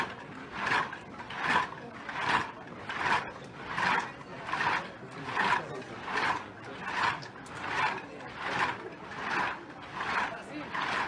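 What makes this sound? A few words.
crowd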